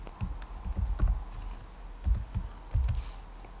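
Typing on a computer keyboard: scattered key clicks with a few dull knocks of keys bottoming out, as code is entered.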